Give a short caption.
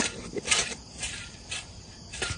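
Soil being mixed and scraped.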